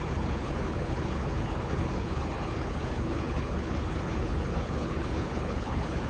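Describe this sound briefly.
Alexander Dennis Enviro 500 double-decker bus standing with its engine idling: a steady, even drone.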